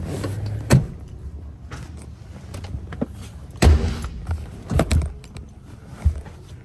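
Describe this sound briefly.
A series of loud thunks and clunks, about five main knocks with rustling and clatter between them, from an SUV's doors and interior being handled.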